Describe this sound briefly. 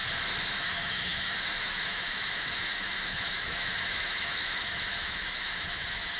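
Motorcycle riding at road speed.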